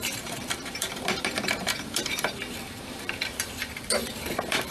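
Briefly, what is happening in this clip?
Steel hand tools clicking and clinking against the metal fittings of an old outboard motor as its nuts are worked loose: an irregular run of sharp metallic clicks and taps, with a few louder knocks.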